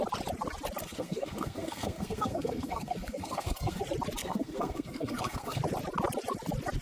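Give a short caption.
Wind and rain battering an action camera's housing on a motorcycle riding at highway speed in heavy rain: a dense, uneven spattering rush of water and air on the microphone, with no clear engine note.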